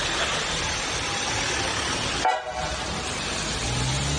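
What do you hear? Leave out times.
Ambulance van pulling away, its engine running under a steady rumble of traffic noise.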